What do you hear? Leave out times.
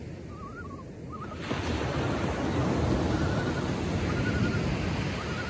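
Loons calling in flight: about five short, wavering, quavering calls in a row, over the wash of small surf.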